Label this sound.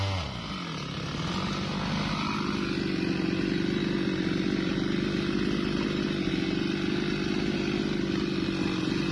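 chainsaw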